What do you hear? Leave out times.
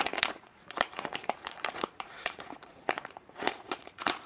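A LEGO Minifigures blind bag, a thin foil packet, crinkling and crackling as fingers handle and squeeze it. The crinkling comes in stretches, with a couple of short pauses.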